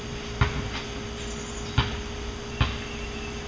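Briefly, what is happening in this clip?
A steady low electrical hum.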